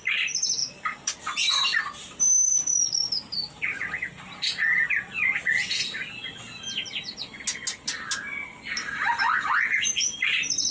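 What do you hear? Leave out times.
White-rumped shamas calling.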